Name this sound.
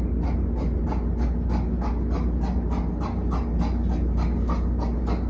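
scissors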